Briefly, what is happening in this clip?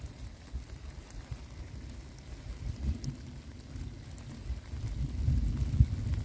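Steady rain hissing on the river and sand.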